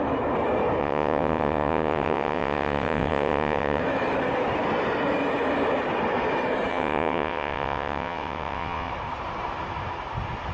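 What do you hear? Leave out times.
Diesel locomotive passing close by hauling a train of Corail passenger coaches. First comes the engine's low steady drone.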